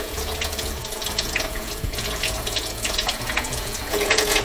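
Water running from a faucet into a sink in a steady rush, shut off abruptly shortly before the end.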